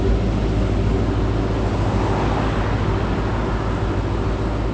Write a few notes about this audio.
A big street cleaning truck passing by in the night.